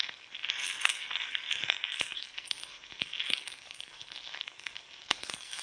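Potatoes, eggs and chicken breast sizzling in a frying pan over a campfire as they are stirred, with a few sharp clicks and crackles.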